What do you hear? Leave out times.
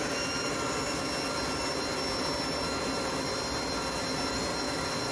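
AC Infinity 8-inch inline duct fan running near full speed.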